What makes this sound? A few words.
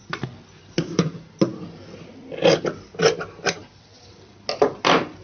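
sewing machine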